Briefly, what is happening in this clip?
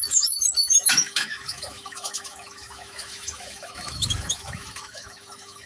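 Water trickling down a small decorative rock fountain.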